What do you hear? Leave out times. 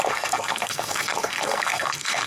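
Wirehaired Pointing Griffon puppies lapping and nosing at shallow water, giving a run of small, irregular wet clicks and trickles.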